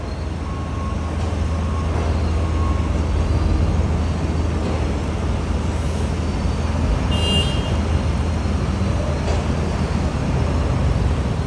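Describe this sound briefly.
Freight train of container flatcars carrying trash containers rolling steadily past at close range: a continuous low rumble of wheels on rail.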